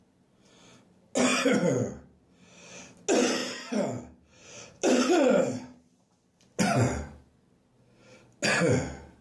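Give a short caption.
A person coughing harshly and clearing the throat again and again, in bouts of short, loud coughs with brief pauses between them: a persistent morning cough that refuses to go away.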